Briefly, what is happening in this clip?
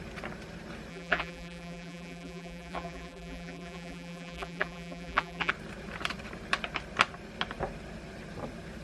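Kitchen handling sounds: scattered short clinks and taps of cookware, bowls, lids and utensils over a steady low hum.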